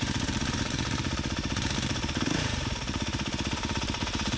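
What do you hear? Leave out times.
Honda CRF450RX dirt bike's single-cylinder four-stroke engine running close up under its rider.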